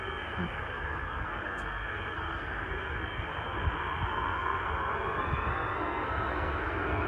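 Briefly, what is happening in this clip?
Boeing KC-135 tanker's four CFM F108 turbofan engines running with a steady rumble and whine.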